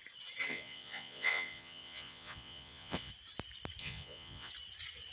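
Crickets chirring steadily at a high pitch, with three sharp clicks a little past the middle.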